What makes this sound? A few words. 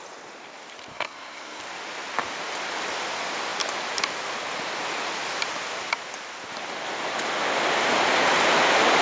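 creek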